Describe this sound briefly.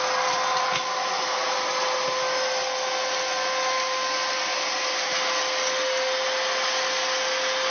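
Silvercrest 22.2 V cordless cyclonic stick vacuum switched on.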